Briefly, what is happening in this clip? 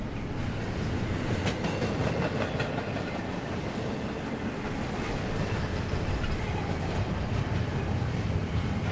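Double-stack intermodal container cars of a freight train rolling past, a steady rumble of steel wheels on rail.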